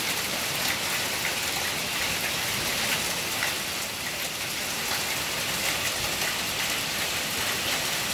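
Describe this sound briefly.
A thunderstorm's heavy rain mixed with small hail falls steadily on a lawn.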